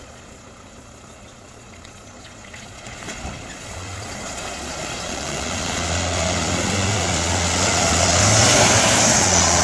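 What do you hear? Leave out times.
SsangYong Rexton SUV driving off-road.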